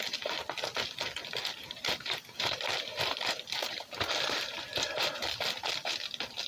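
Scissors cutting along the edge of a plastic bubble mailer: irregular snips with crinkling of the plastic.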